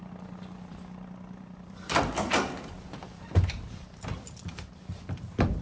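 Apartment door being opened and closed: a rattle of the latch and handle about two seconds in, then a thump a little over a second later and another near the end, over a steady low hum.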